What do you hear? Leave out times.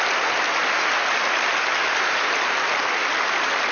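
A large church congregation applauding steadily.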